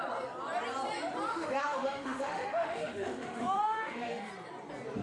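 A group of young voices chattering and calling out over one another, with a few high, arching calls near the start and again about three and a half seconds in.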